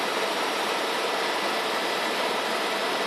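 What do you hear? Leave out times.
Helicopter cabin noise heard from inside the cockpit in flight: a loud, steady rush of engine and rotor with a few faint, steady whining tones on top.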